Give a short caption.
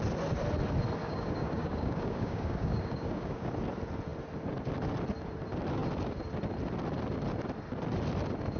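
Wind rushing hard over the microphone from a vehicle pacing a train, over the steady running rumble of Union Pacific 844, a 4-8-4 steam locomotive, working at speed.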